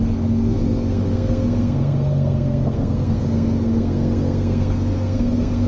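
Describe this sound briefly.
Yamaha MT-07's 689 cc parallel-twin engine running steadily under way.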